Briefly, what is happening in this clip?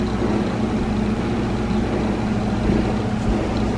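Domestic cat purring steadily while being stroked.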